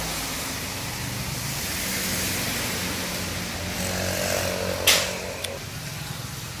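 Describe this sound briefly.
Road traffic: a vehicle's engine running.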